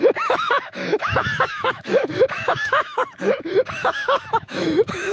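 Hard, uncontrolled human laughter in quick repeated bursts, with short gasping breaths between them.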